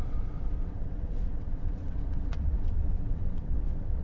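Steady low rumble of road and engine noise heard inside a moving car's cabin, with a couple of faint clicks.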